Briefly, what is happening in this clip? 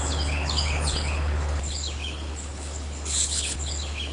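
Birds chirping.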